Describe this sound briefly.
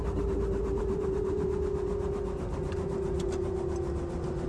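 Light helicopter shutting down on the ground.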